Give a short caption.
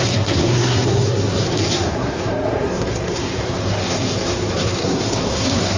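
Tomato plants' leaves and stems rustling in short bursts as ripe tomatoes are picked off by hand.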